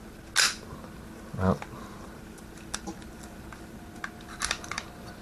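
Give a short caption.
Steel slide and frame of a Polish P-64 pistol being worked back together during reassembly.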